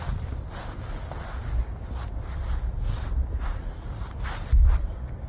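Footsteps crunching through dry fallen leaves, about two steps a second. A low thump about four and a half seconds in is the loudest sound.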